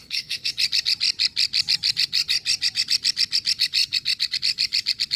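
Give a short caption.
Female plain prinia (prenjak sawah) giving its long 'ngekrek' call.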